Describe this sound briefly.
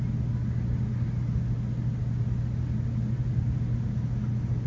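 Steady low hum of a window-sill ventilation unit under a slotted grille.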